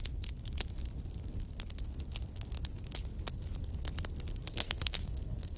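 Wood fire burning: a steady low rush of flames under frequent, irregular sharp crackles and pops from the burning wood.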